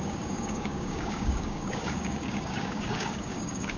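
Water sloshing and splashing as people wade in a muddy canal and grope under the water with their hands, with a few faint knocks.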